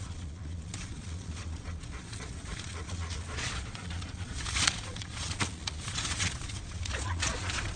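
German Shepherd mother dog panting over her newborn litter, with a few short crinkles of the shredded-newspaper bedding as she moves among the puppies.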